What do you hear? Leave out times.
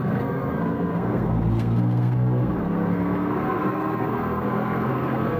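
Police car sirens wailing in slow rises and falls.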